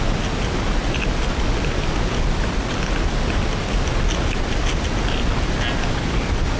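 Wind rumble and handling noise on a GoPro's microphone as the camera is moved around, with scattered faint clicks and ticks.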